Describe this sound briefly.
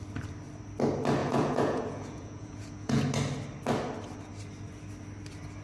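Hands handling plastic candy containers and wrapped sweets.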